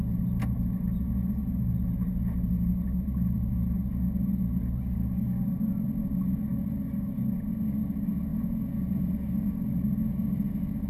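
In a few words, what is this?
boat engine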